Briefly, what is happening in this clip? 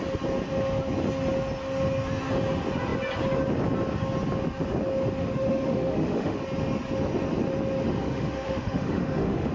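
Balloon swing ride's machinery running as the ride turns.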